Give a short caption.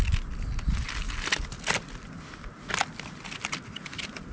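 Bundle of bare grape vine cuttings being handled and tied with twine: irregular light clicks and crackles as the woody sticks knock and rub together and the string is pulled round them.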